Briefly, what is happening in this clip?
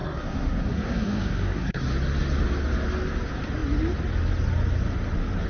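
City street traffic, with cars driving past.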